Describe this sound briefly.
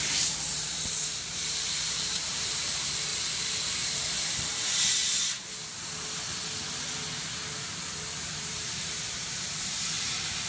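Platino 1530 CO2 laser cutting machine running with a steady hum.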